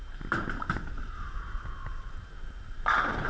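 A bowling ball lands on the wooden lane with a thud about half a second in and rolls down it with a steady rumble. About three seconds in, a loud crash follows: the ball striking the pins.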